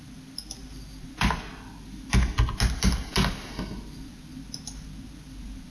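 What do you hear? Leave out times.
Computer keyboard keystrokes.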